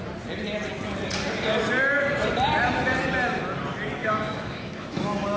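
People shouting from the sidelines in a gymnasium, loud, unclear yells in a few bursts, the loudest about one and a half to two and a half seconds in and again near the end, with the hall's echo around them.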